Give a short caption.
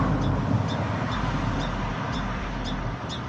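A car passing by.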